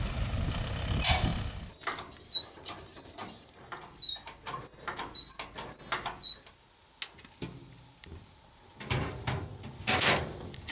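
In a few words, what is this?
trailer winch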